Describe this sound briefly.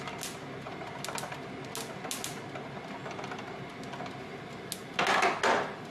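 Coffee beans rattling in a hand-shaken aluminium Irijouzu roaster.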